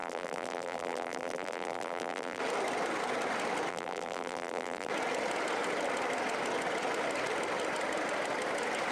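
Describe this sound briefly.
A 1-inch scale live steam 0-4-0 switcher locomotive under way, making a steady, even noise as the running engine and its wheels travel along the rails.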